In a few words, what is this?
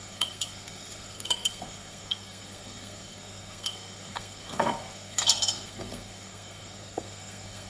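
gas igniter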